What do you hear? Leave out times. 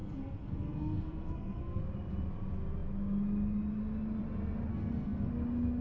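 Siemens Combino tram pulling away, its traction-motor whine rising steadily in pitch as it gathers speed over a rumbling running noise. Before it sets off there is a sharp knock and a few short beeps.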